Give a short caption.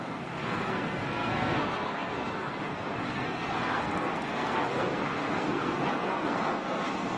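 Jet engine noise from a Boeing 737-800's two CFM56-7B turbofans as the airliner comes in low on landing approach.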